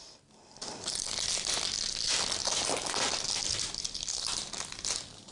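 Foil trading-card pack wrapper being torn open and crinkled by hand. The dense crinkling starts about half a second in and runs until just before the end.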